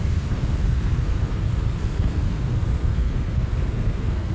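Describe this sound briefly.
Steady noise of wind buffeting the microphone, a low rumble, over the wash of ocean surf breaking on the shore.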